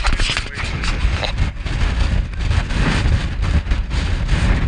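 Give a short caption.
Strong wind buffeting the camera's microphone: a heavy, gusting low rumble.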